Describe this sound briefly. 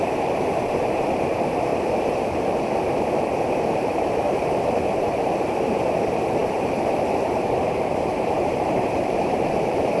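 Muddy river running fast after rising, pouring steadily over a small weir in a deep, even rush of churning water.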